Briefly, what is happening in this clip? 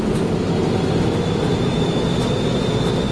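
Cabin sound of a 1994 TMC RTS transit bus under way: its Detroit Diesel Series 50 four-cylinder turbodiesel drones steadily, the pitch drifting a little, with frequent clicks and rattles from the body and fittings.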